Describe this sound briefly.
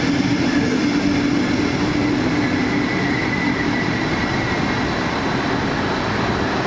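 Double-deck regional passenger train running along the platform, with steady wheel-on-rail noise.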